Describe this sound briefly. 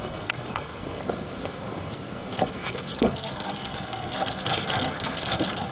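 Small paws pattering and scrabbling on a plastic hamster exercise wheel as two hamsters run and jostle in it, in busy stretches broken by short lulls.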